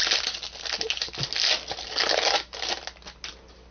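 Foil Pokémon booster pack wrapper crinkling as it is torn open, a run of rustles that dies away about three seconds in.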